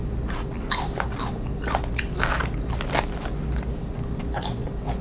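Close-up chewing and crunching of a mouthful of crisp lettuce salad, a steady run of irregular crackles.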